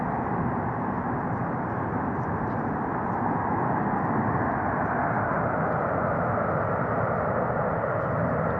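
Steady, unbroken rushing noise of natural gas burning as it escapes from a ruptured high-pressure pipeline.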